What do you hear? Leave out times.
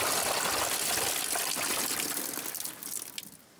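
Wet cloth being scrubbed and wrung by hand in a basin of soapy water.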